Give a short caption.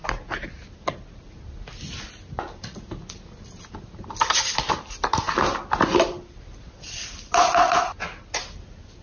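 Handling of small plastic containers of slime add-ins: a series of short crinkling, tearing and rattling noises as lids and seals come off and sprinkles and beads are shaken out into a tray of slime, with brief pauses in between.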